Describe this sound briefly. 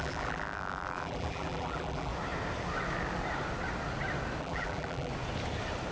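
Wind rumbling on the microphone.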